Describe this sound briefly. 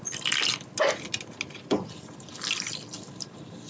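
Hands sloshing water and squeezing soaked green floral foam in a basin: irregular small drips, squishes and splashes.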